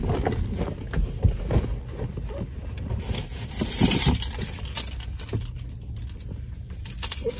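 Keys jangling together with the rustling and handling of a leather handbag inside a parked car, with scattered small clicks and knocks. The rustle is loudest about three to four seconds in.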